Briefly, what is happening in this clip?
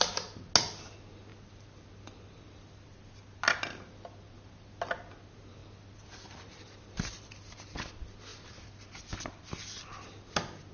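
Handling noise from an unboxed Rover Pompe wine pump, not running: scattered clicks, taps and rubbing as its brass hose fittings and plastic parts are turned and set down.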